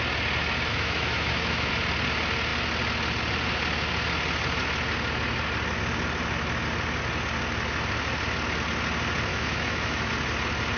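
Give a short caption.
An engine running steadily.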